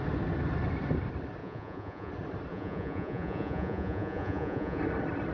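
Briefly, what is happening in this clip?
Formation of low-flying aircraft passing overhead.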